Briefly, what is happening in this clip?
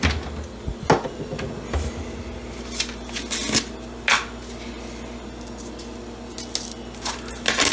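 Kitchen prep handling: a small bottle uncapped and capped, and bottles, jars and a glass measuring cup knocked down and moved on a counter, heard as scattered clicks and knocks, a few of them sharp, over a steady low hum.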